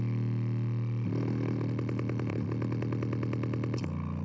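JBL portable Bluetooth speaker playing deep, distorted bass at full volume, its passive radiator pushed to extreme excursion. The held bass note changes pitch about a second in and again near the end, and in between a rapid rattling pulse of about eight a second rides over it.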